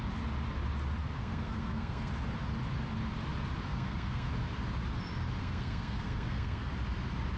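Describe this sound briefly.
Steady low rumble of distant city road traffic.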